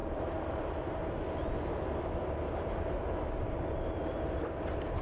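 Diesel engine and hydraulics of a tracked log-processing machine running steadily under load as its boom swings and handles logs, with a constant whine over the engine.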